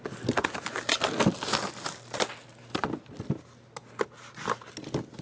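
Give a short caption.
Large flat cardboard box being handled and slid over a tabletop: a run of rubbing and scraping sweeps with small knocks.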